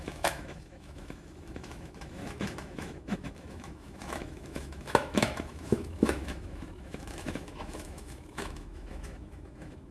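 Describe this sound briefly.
Handling noise from a plastic FPV monitor as its folding sunshade hood is opened out.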